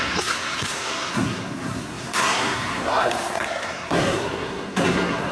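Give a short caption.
Ice hockey shooting drill.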